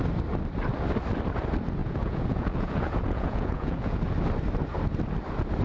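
Wind buffeting the microphone of a helmet-mounted GoPro in an open skeleton housing, riding at race speed in a bunch of road bicycles. A loud, steady, fluttering rush, heaviest in the low end.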